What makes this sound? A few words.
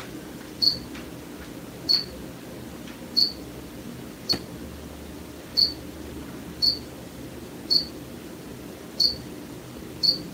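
cricket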